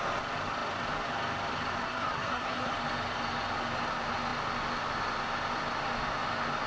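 Kearney & Trecker horizontal milling machine running, its arbor turning a helical roughing slab mill at about 115 RPM, with a steady hum. The sound drops out for a moment near the end.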